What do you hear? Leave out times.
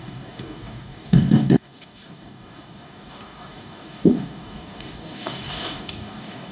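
Small ball-peen hammer tapping a pin into a steel shotgun receiver.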